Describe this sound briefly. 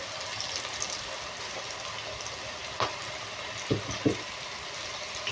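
Okra pakoda pieces deep-frying in a kadai of hot oil: a faint, steady sizzle with small scattered crackles.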